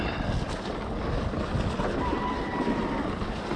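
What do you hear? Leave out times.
Mountain bike riding down a trail.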